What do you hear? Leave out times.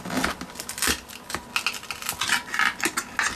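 Thin pry tool scraping and prying under a laptop battery, working it free of the adhesive tape strips that hold it down: a steady run of irregular scratches, clicks and ticks.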